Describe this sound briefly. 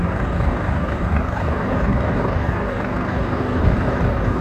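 Scania 460R tractor unit's 13-litre inline-six diesel engine idling steadily.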